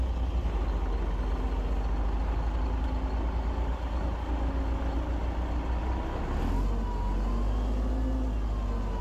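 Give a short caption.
Heavy diesel earthmoving machinery running steadily under load.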